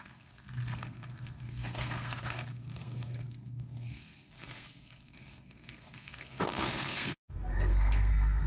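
Clear plastic wrapping on replacement HEPA air-purifier filters crinkling as the filters are handled, with a louder burst of crinkling about six and a half seconds in.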